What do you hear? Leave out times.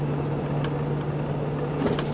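Vehicle driving on a snowy road heard from inside the cab.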